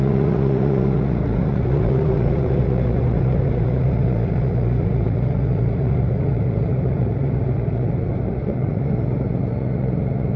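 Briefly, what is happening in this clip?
Race car engine running hard at high revs, heard from inside the car and very loud.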